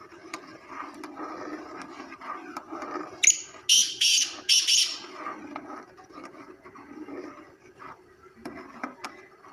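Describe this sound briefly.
A ladle scraping and clicking against a cooking pot as the pulao is stirred to keep it from sticking and burning.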